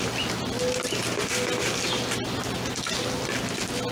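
Hands mixing potting soil with LECA clay pebbles in a plastic bowl: faint rustling with small irregular clicks as the pebbles knock together.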